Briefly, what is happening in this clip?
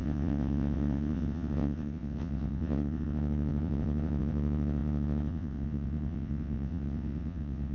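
Triumph Scrambler 1200 XC's parallel-twin engine running at low road speed.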